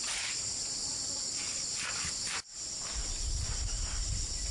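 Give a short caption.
Steady high-pitched insect chorus.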